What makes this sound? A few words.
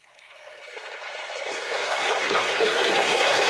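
running water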